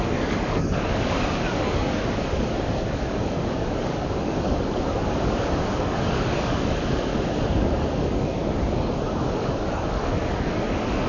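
Ocean surf breaking and washing up on a sandy beach, a steady rushing noise, with wind buffeting the microphone.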